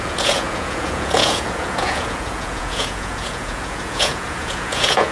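Short, sharp scrapes and rustles, about one a second, as gloved hands work the moss-covered soil and roots at the base of a persimmon bonsai during repotting. The loudest comes just before the end.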